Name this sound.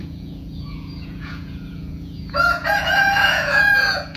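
rooster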